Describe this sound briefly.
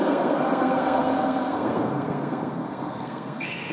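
Echoing din of a futsal match in a large sports hall: players' calls, feet and ball on the court blurred together by the hall's reverberation.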